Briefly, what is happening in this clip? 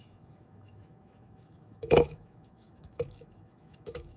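A plastic blender cup set down on a wooden board and fruit pieces dropped into it: about a dozen short knocks and taps at irregular intervals.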